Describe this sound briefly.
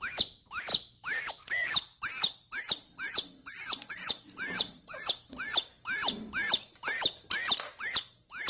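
A newly hatched chick peeping loudly and insistently while held in a hand.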